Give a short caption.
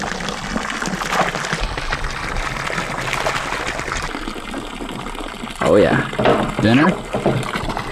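Water gushing from a stocking truck's discharge pipe and splashing into a pond.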